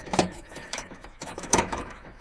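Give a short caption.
Irregular light metallic clicks, knocks and rattles of hands working on parts inside a gas range's burner box during its installation.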